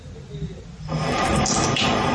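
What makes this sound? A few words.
water tap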